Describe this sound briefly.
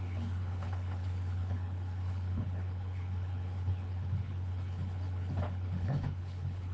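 A sheet of plywood knocking and scraping against the wooden floor as it is laid in and test-fitted.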